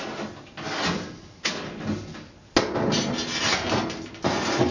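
Sheet-metal panel scraping, flexing and knocking against the car body as it is worked into place in the trunk, with a sharp knock a little past halfway.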